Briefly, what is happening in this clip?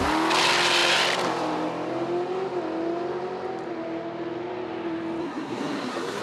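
Ford LTD drag car launching and accelerating down the drag strip. Its engine note climbs in steps through the gear changes and fades as the car pulls away, with a brief loud hiss just after the launch.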